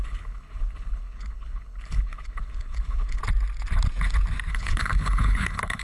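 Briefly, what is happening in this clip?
Mountain bike rattling and clattering as it is ridden fast down a rough dirt trail, with sharp knocks from the jolts.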